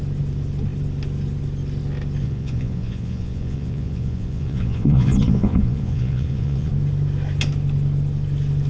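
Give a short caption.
The sailboat's inboard auxiliary engine runs steadily at low revs during docking.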